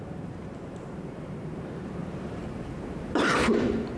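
A man coughs once, a single short, loud cough about three seconds in, after quiet room tone.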